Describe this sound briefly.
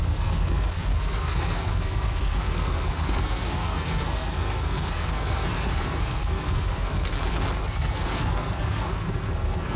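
Downburst rain and wind on a moving car, heard from inside the cabin: a steady, dense hiss of rain on the roof and windscreen over a deep low rumble.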